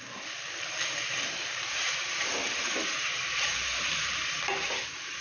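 Julienned cabbage, carrot and green capsicum sizzling in hot oil in a kadai while being stirred with a wooden spatula, a steady frying hiss, with a short knock near the end.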